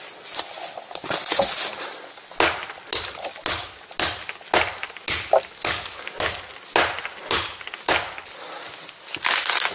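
Cold Steel Trailmaster survival knife chopping into the trunk of a dead quaking aspen: about a dozen sharp strikes, just under two a second. Near the end comes a longer crackling as the cut trunk begins to give way and fall.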